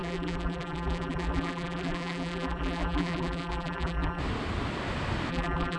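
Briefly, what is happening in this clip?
Ocean surf breaking and washing up a sandy beach, with wind buffeting the microphone.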